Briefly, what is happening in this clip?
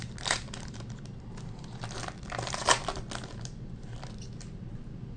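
Plastic foil wrapper of a 2020 Donruss football card pack being torn open and crinkled by hand.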